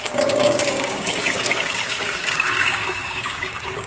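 Water from a kitchen tap running and splashing into a bowl of rice in a stainless steel sink as the rice is rinsed.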